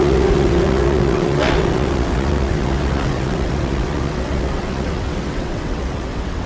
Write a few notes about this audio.
Église St-Christophe - Tourcoing, Carillon, Maitre carillonneur : Mr Michel Goddefroy